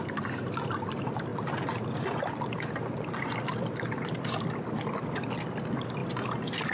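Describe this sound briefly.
Small backyard barrel fountain trickling faintly, with a steady run of water and scattered small drips and splashes.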